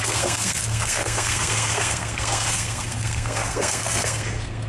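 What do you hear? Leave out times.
Splashing and knocking as a striped bass is fought up to the kayak and lifted from the water, with several brief pitched sounds, over a steady low hum.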